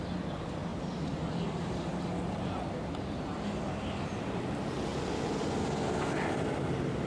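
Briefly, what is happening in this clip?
Steady road traffic noise with a low engine hum running throughout.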